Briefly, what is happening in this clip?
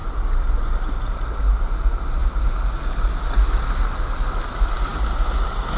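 Mountain river rapids rushing steadily around the kayak, recorded on an action camera, with a constant low rumble underneath.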